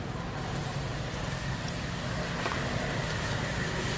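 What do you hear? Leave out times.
A motorbike engine running steadily.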